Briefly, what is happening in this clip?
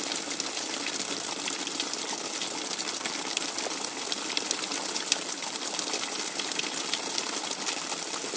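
Rainwater falling hard and fast in a steady downpour: an even hiss of water with many small drop splashes ticking through it.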